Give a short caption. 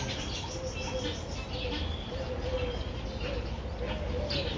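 Birds chirping: many short, high chirps in irregular succession.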